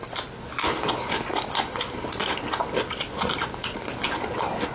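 Close-miked chewing of a lettuce wrap: crisp lettuce crunching and wet mouth clicks, irregular and several a second.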